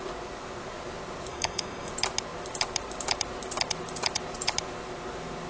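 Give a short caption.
Computer mouse clicking in quick, irregular single and double clicks, ticking off file-type checkboxes one after another, with a few short pauses. Underneath is a steady hum.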